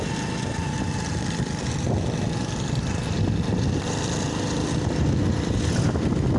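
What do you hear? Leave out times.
Wind buffeting the microphone over the steady running of a small motorcycle engine, heard from a moving motorcycle.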